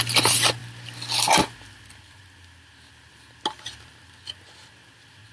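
Takeout food packaging rustling and crinkling as it is handled for about two seconds, ending in one sharp crackle, then a few faint clicks.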